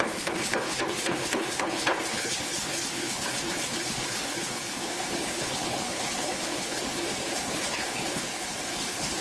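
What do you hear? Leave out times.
Power hammer striking hot 3/4-inch square steel in a tong-forming die.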